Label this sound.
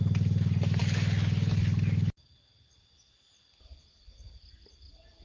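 low drone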